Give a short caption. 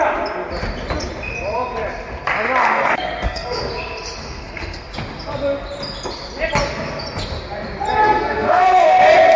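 Basketball game sounds in a large sports hall: a basketball bouncing on the wooden court, with players shouting and calling out, echoing.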